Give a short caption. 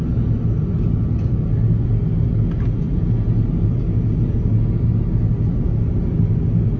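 Steady low rumble of an Airbus A380's engines and rushing air, heard inside the passenger cabin during the climb after takeoff.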